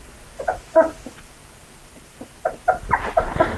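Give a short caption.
Two-week-old Labrador puppies squeaking and whimpering in short calls.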